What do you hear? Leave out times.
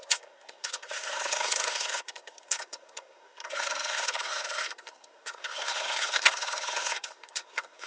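Plastic grille of a 2017 Toyota Tundra being worked into place against the bumper and headlight housings: a quick run of clicks and knocks.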